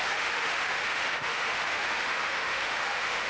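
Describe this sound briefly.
Studio audience applauding, a steady dense clapping throughout.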